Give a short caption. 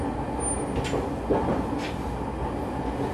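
Running sound of a JR 209 series 3100 electric train heard from inside the car: GTO-VVVF inverter and MT73 traction motor tones over steady wheel and rail noise.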